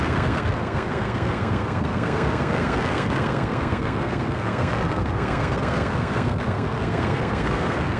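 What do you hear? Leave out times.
Heavy, steady wind rush on an action camera's microphone as a Super73 Z1 electric bike runs flat out, speeding up from about 28 to 37 mph on a quarter-mile pull.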